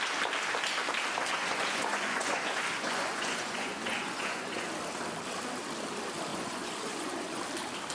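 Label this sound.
applause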